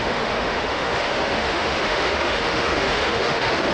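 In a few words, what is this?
waves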